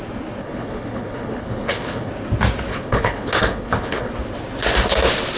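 Plastic shrink-wrap crinkling and tearing as a trading-card box is unwrapped by hand. Irregular sharp crackles start about one and a half seconds in, with a dense, loud burst of crackling near the end.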